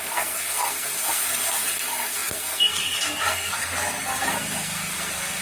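Masala gravy sizzling in a kadhai on a gas stove: a steady hiss with a low hum under it. A single light tap, likely the spatula against the pan, comes about two seconds in.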